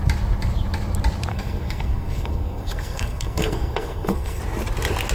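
Scattered light clicks and ticks of brake disc packaging being handled during unboxing, with a sharper knock about four seconds in.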